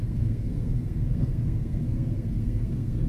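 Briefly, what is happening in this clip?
Steady low drone inside an airliner cabin in flight: the engines and rushing air heard as one unbroken rumble.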